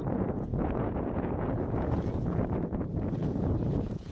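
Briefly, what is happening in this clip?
Gusty wind buffeting the microphone, with the scrape of ski edges carving on hard-packed snow as racers pass through the gates.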